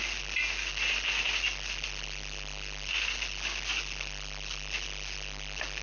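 Dogue de Bordeaux puppies' paws rustling and crinkling the newspaper they walk on: a few short, scattered crackles, over a steady low hum.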